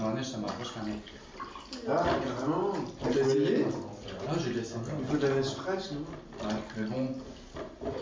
Der Kanal, Fred Martin prepare largile pour une autre imprunte
Fred Martin in the Kanal: 100 kg of clay serve as negative shape for a cast of peoples faces. More than 60 neighbours and friends came to have their face casted in plaster. Der Kanal, Weisestr. 59